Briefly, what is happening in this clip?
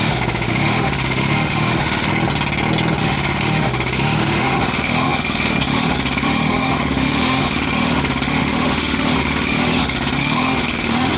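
1989 Mercury 100 two-stroke outboard motor, cowling off, running steadily at a fast idle of roughly 1200 to 1400 rpm.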